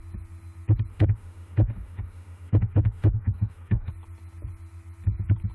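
Keystrokes on a computer keyboard as an email address is typed: irregular clicks in quick runs of several a second with short pauses, over a steady low electrical hum.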